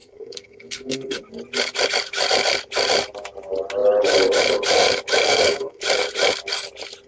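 Hands shifting and rubbing a stiff leather bag panel against the sewing machine's bed, making dense, irregular scraping and rustling strokes that grow busier about one and a half seconds in. A faint steady hum runs underneath.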